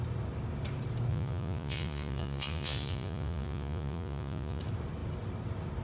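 Scattered small metal clicks and clinks from fitting a tubular tripod leg onto a tripod with a quarter-inch bolt and lock nut, the loudest pair a little over two seconds in. A steady low hum runs underneath.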